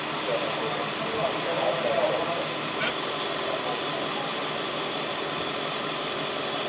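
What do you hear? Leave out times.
An ambulance's engine idling steadily at close range, an even hum.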